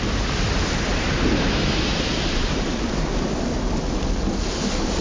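Steady rush of sea surf and wind as waves surge up a rocky shore. The waves are those of the tsunami set off by the Stromboli landslide.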